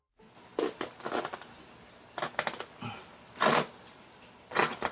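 A meat cleaver striking the crisp skin of a whole roast pig (lechon): four short bursts of knocks and crackles, about one every second or so.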